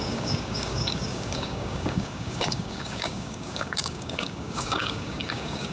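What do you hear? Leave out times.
Footsteps crunching irregularly on the gravel ballast and dry leaves of an overgrown disused railway track, with a low outdoor hiss between the steps.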